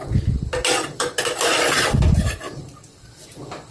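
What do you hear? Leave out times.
Spoon stirring curry in an open metal pressure cooker pot, scraping and clinking against its sides in scattered short strokes, with a few dull thuds.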